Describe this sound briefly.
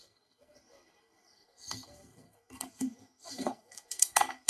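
Hands handling a camera lens and a slim polarizing filter.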